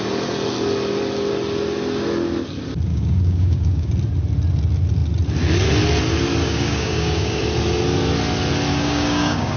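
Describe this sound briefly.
Pickup truck engines revving and accelerating hard off the line down a dirt drag strip. The pitch climbs and falls again through several short passes, with abrupt jumps in the sound between them.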